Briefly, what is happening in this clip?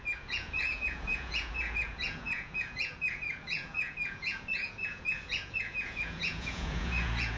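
Male pied cockatiel's courtship whistle.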